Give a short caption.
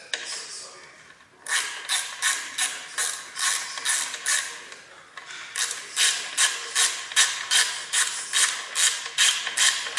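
Ratchet wrench worked back and forth, tightening a fastener during reassembly: a few scattered clicks.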